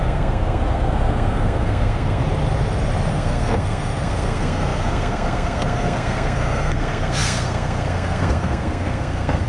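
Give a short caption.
Semi-truck's diesel engine running, heard from inside the cab, with a steady rush of road noise.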